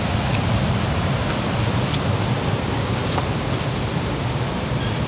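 Steady rain falling, an even hiss with a low rumble beneath, with a few faint ticks here and there.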